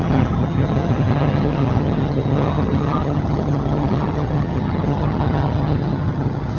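Steady rumble of city traffic outdoors, easing off slightly as a vehicle passes.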